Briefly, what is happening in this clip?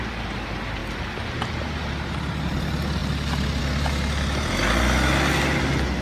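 A road vehicle driving past.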